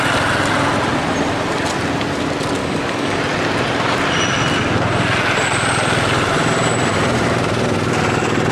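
Outdoor background noise: a steady hiss and rumble that swells about five seconds in and again near the end, with a single sharp click just before the end.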